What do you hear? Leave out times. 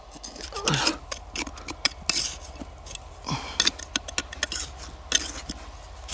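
A small metal hand trowel scraping and digging into loose, crumbly soil, with irregular scratches and gritty scrapes of the blade and earth being flicked aside.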